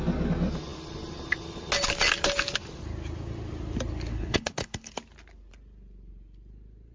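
A car tyre crushing hard plastic: a yellow plastic sippy cup cracks and snaps under the wheel in a quick run of sharp cracks. There is an earlier cluster of crunching cracks about two seconds in, and a low car running rumble at the very start.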